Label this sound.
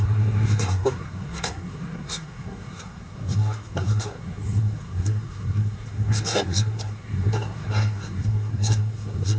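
marker pen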